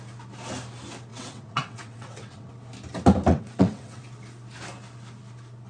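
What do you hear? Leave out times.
Packaging being handled: a cardboard box opened and a plastic-bagged, foam-wrapped metal target slid out and rustled, in a series of short crinkles and scrapes.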